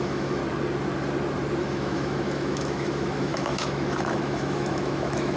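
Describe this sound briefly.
Steady low room hum, with scattered light clicks and taps from a stick stirring slime in a plastic tub.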